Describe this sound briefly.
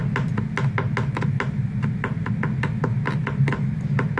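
Paring knife finely chopping a small piece of apple on a plastic tray.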